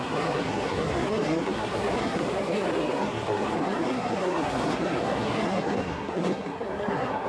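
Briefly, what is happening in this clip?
Freight train cars passing at speed: steady wheel-on-rail rumble with clickety-clack over the rail joints.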